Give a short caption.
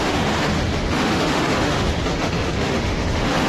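Loud, steady rush of wind blowing across the onboard microphone of a sailboat under sail.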